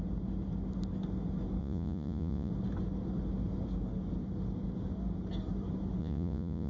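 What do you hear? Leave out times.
Steady cabin noise inside an Airbus A320 on final approach, with a constant low hum underneath and no change in level.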